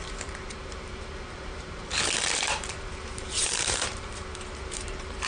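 A deck of tarot cards being shuffled by hand: two short shuffling bursts about a second and a half apart, with a few light card clicks around them.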